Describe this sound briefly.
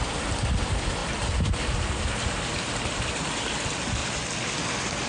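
Outdoor backyard ambience.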